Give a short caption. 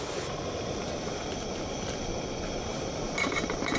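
Gas canister camping stove burner hissing steadily under a pot.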